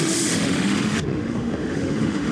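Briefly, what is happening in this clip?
Several motocross bikes racing, their engines revving together in a dense, steady buzz.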